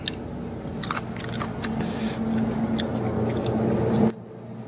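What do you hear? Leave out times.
A person chewing and crunching mouthfuls of pounded water spinach salad.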